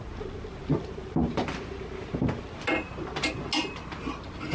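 Clothes hangers clicking and scraping against a metal clothes rail as garments are hung and taken off: a scattered series of sharp clicks and knocks, the loudest near the end.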